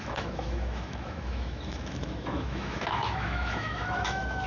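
A faint pitched bird call, held for about a second and a half near the end, over a low steady hum, with a single click about half a second in.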